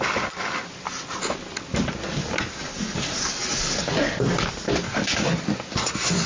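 Handling noise from a handheld camera: scattered sharp clicks and light knocks, the loudest a little under two and a half seconds in, with faint rustling between them.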